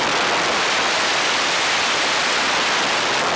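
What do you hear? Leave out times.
Loud, steady rush of wind over the open cockpit of a 1942 Boeing Stearman biplane in flight, with the engine running beneath it; the hiss eases slightly now and then.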